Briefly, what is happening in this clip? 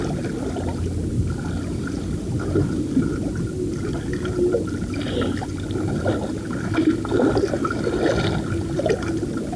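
Small sea waves lapping and splashing against shoreline rocks: a low, steady wash with many small irregular splashes.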